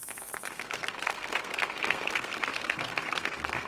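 Theatre audience applauding, the clapping swelling over the first second or so. A long sung hiss from the singers fades out in the first half second.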